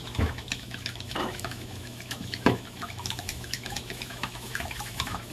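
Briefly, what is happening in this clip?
Raw eggs being beaten with chopsticks in a ceramic bowl, dragged in a zigzag along the bottom: rapid, continuous clicking and tapping of the chopsticks on the bowl with the wet slosh of the egg, and a few louder knocks.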